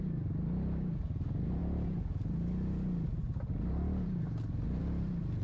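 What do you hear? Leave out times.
Four-wheeler (ATV) engine running, its pitch rising and falling over and over as the throttle is pulsed to crawl over rocks in a creek bed.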